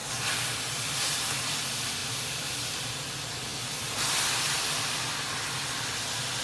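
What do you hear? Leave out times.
Marinated chicken pieces going into a wok of hot browned sugar and oil.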